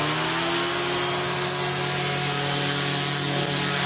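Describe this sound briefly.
Paratrike engine with its pusher propeller.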